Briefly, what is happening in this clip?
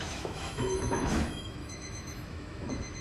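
Bakery workroom noise.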